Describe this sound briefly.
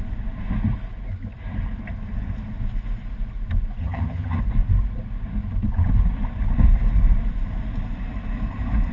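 Zego sports boat shifting off its trailer into shallow water: uneven low rumbling with many irregular knocks through the boat's frame.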